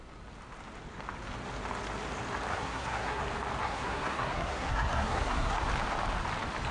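Vehicles driving up: low engine rumble and tyre noise, growing louder and loudest about five or five and a half seconds in.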